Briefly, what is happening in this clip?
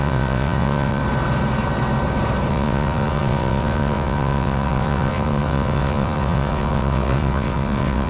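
Kubota LX2610 compact tractor's diesel engine running steadily as its rear blade drags along a snow-covered gravel driveway, with a broad scraping noise over the engine hum.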